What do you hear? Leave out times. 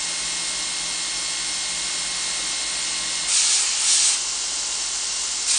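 Belt grinder running with the wooden sword handle pressed to the abrasive belt.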